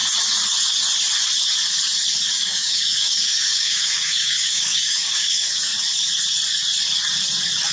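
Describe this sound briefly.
Steady high-pitched drone of insects.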